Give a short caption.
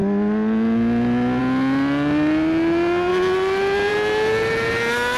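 Yamaha YZF-R6's inline-four engine through an SC-Project exhaust, heard from on the bike: the note falls off as the throttle closes, holds at a steady cruise with a couple of brief dips.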